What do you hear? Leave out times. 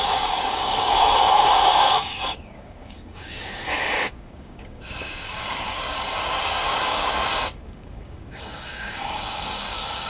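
Compressed-air blow gun hissing as it blasts concrete dust out of drilled anchor holes, with a faint whistle in the blast. It comes in four bursts.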